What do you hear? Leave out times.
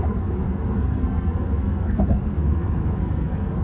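Tyre and road noise heard inside a Tesla Model 3 Performance's cabin at about 65 mph on the freeway: a steady low rumble with no engine sound.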